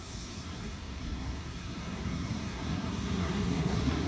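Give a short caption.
Irish Rail 22000-class InterCity diesel multiple unit arriving. Its rumble grows louder as it approaches.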